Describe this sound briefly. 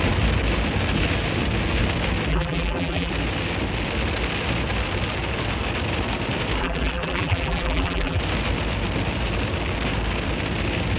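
Steady rain on a moving camper van's windscreen and body, heard from inside the cab over a low rumble of the van driving on a wet road.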